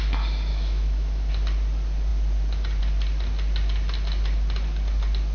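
Computer keyboard keys tapping in short, irregular clicks, over a steady low hum.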